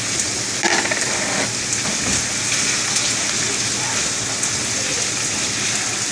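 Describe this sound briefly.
Freshly washed rice with diced carrot and potato frying in oil in a pan, a faint steady sizzle while it is stirred with a wooden spoon.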